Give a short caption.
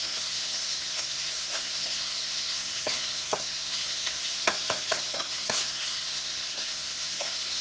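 Boneless skinless chicken legs searing in fat in a cast-iron skillet.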